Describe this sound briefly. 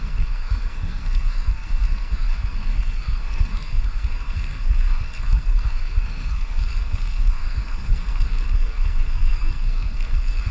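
Wind buffeting the microphone of a moving bicycle.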